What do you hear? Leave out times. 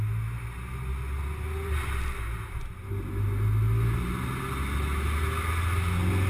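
Car driving along a road, heard through an outside-mounted action camera: a steady rush of wind and tyre noise.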